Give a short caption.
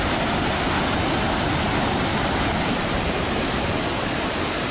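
Johnston Creek's Upper Falls and the whitewater rapids below them, a steady, dense rush of falling and churning water.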